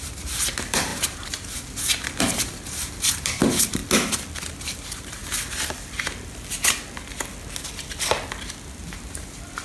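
A Rider-Waite tarot deck being shuffled and cut by hand, with a handful of sharp card clicks and snaps, most in the first half. Softer handling follows as cards are laid out on a cloth.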